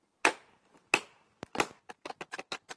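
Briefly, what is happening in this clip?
Stihl chainsaw running at high revs in a cut through a thick trunk, its revs dipping and climbing back several times.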